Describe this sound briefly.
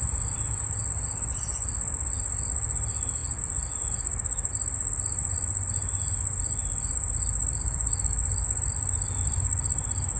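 Insects calling: one steady, high-pitched trill.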